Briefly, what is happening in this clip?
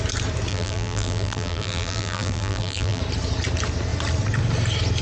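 Close mouth sounds of people chewing and smacking as they eat rice and pork intestine with their hands, with many small sharp clicks, over a steady low hum.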